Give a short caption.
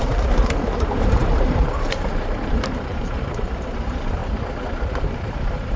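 Mahindra Scorpio SUV on the move: a steady low rumble of engine and road noise.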